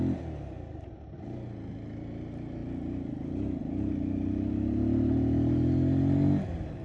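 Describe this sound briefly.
Motorcycle engine pulling under throttle while riding.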